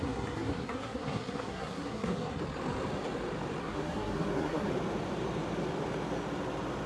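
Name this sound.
backhoe loader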